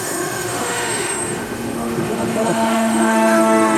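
Radio-controlled model aeroplane engine running in flight, a steady drone. About halfway through a stronger, lower engine note comes in and the sound grows louder.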